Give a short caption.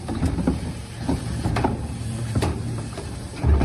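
A New Way rear-loader recycling truck's engine running steadily while recycling carts are tipped into its hopper by the cart tipper, with repeated bangs of the carts and clatter of recyclables and cardboard dropping into the hopper.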